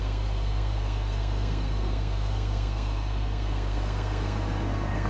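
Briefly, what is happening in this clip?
Diesel truck engine idling steadily with the idle raised.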